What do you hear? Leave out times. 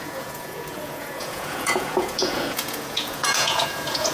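Urad dal vadas frying in hot oil in an aluminium kadai.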